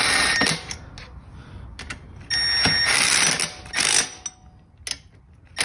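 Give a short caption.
Cordless power driver spinning a socket to run down 10 mm side-cover bolts on a Honda CRF110 engine, snugged without overtightening.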